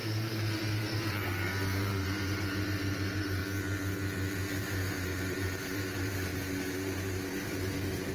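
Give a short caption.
A vehicle engine running steadily close by.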